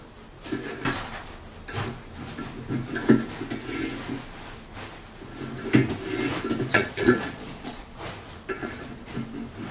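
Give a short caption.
Adjustable wrench on a corroded, crusted washbasin drain fitting: irregular scraping, rasping and clinking of metal as the old drain nut is worked loose and turned down its threads.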